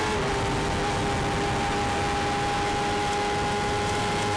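Onboard sound of a Stohr F1000's 1000cc engine running hard at a steady high pitch, which dips slightly about a third of a second in. It is buried in loud rushing noise and overloaded distortion.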